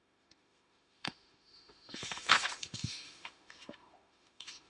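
A few sharp clicks and a short crackling rustle, about two to three seconds in, amid near silence.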